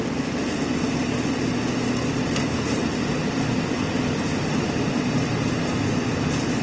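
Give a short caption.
Sharp Half-Pint microwave oven running with pine cones inside: a steady electrical hum with its fan.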